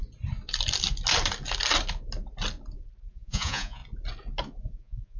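Crinkling and rustling of a foil trading-card pack wrapper being torn open and handled, in a run of short crackly bursts, busiest about one to two seconds in.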